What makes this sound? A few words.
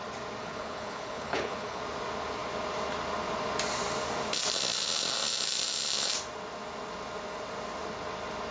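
MIG welder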